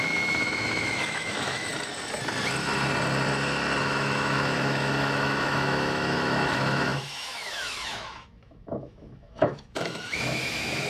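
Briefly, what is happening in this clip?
A spruce strip twisted by hand between the serrated jaws of an Irwin bench vise, the wood scraping and squealing as the teeth shave it round into a dowel.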